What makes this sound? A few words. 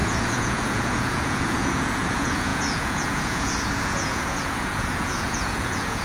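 ambient noise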